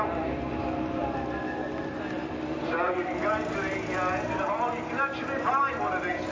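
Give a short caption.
Talking voices over the steady running note of a Ural 750 cc flat-twin sidecar motorcycle engine.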